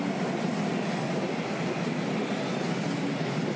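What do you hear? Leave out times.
Container freight train rolling past at close range: the steady noise of its flat wagons' wheels running on the rails.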